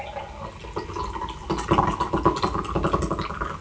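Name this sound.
drink cup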